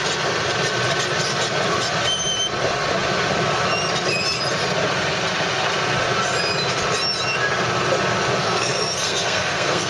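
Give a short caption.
Komatsu PC250LC hydraulic excavator running steadily as its boom and arm are worked: diesel engine and hydraulics at working revs.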